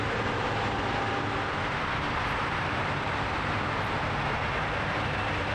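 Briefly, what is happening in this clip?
New Holland CR10.90 combine harvester running under load while cutting and threshing grain: a steady engine drone with a dense machine rush on top, growing louder for a stretch.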